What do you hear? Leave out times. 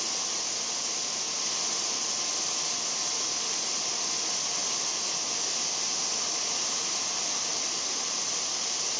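Large extrusion blow moulding machine running: a loud, steady hiss with a few faint, even hum tones beneath it, unchanging.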